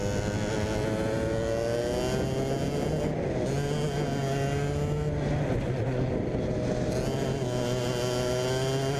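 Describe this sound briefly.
Racing kart engine running hard on a lap, its pitch dropping as it slows for corners and climbing again on the straights.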